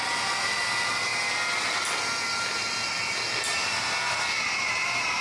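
Drive motors of a wooden Theo Jansen-linkage walking machine running steadily with a whine as both legs cycle together under remote control. Two short sharp clicks come through, about two seconds in and again a second and a half later.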